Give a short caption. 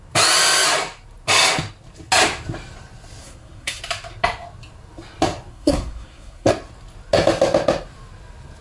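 A small electric blender chopping chickpeas into hummus paste.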